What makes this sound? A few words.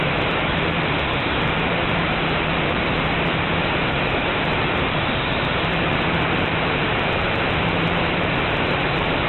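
drone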